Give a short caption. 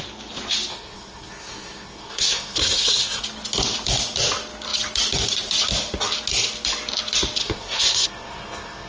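Dog eating dry kibble from a bowl on a hard floor: rapid, irregular clicking and clattering of kibble against the bowl and floor, with chewing.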